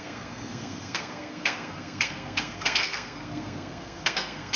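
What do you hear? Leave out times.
Air hockey puck and mallets on a Dynamo Fire Storm table: a fast, irregular run of sharp plastic clacks as the puck is struck by the mallets and bounces off the rails.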